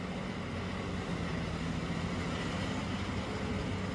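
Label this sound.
mining shovel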